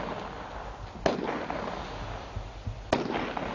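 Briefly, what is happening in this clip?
Brothers 'Saturday Night Special' 36-shot fireworks cake firing flaming balls with reports.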